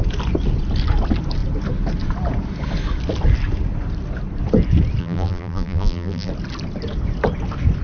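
Wind rumbling on the microphone and small waves lapping against a bass boat's hull, with a few scattered knocks.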